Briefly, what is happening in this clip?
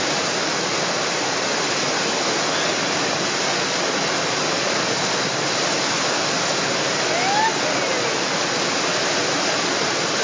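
Skookumchuck tidal rapids: fast tidal current pouring over a large standing wave and breaking into whitewater, a steady rushing of water that does not let up. The flow is at a very large tidal exchange.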